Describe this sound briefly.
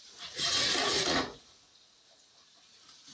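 A spoon stirring and scraping a dry rice-and-vermicelli mix as it browns in butter in a skillet, with scattered light clicks against the pan.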